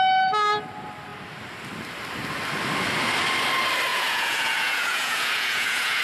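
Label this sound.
train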